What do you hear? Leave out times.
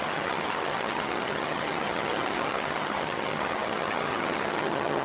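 Heavy rain pouring steadily in a thunderstorm.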